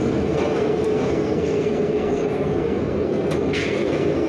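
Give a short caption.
Inside a 1970s Em-type metro car slowing into a station: a steady rumble of wheels on rail with occasional knocks, under a whine that falls steadily in pitch as the train brakes.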